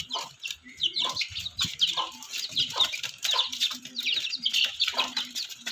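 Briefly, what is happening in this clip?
A group of young chickens peeping and cheeping without pause, many short high calls overlapping, with scattered light taps among them.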